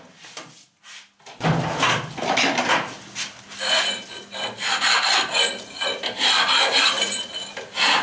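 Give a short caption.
Vertical bandsaw running steadily and cutting through 10 mm aluminium plate.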